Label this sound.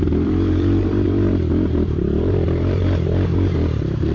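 dirt bike engine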